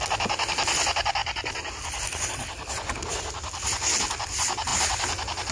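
Jacket fabric rustling and scraping against a phone's microphone as the phone is handled. The scratchy handling noise comes and goes irregularly.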